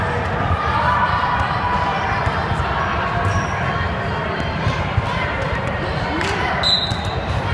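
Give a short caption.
Basketball bouncing on a hardwood gym floor during a game, with scattered sharp knocks from the ball and players' feet over steady chatter of voices.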